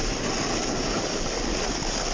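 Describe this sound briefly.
Snowboard riding fast through snow: the board's edges hissing and scraping through turns under a rush of wind on the camera's microphone.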